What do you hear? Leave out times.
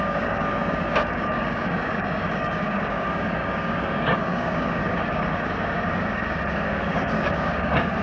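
Diesel engine of a 2005 New Holland backhoe loader running steadily while the backhoe boom and bucket are worked, with about six sharp metallic clunks spread through.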